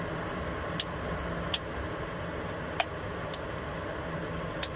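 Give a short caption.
Midea personal blender's motor running with a steady low hum while the jar of fruit chunks is held down on the base.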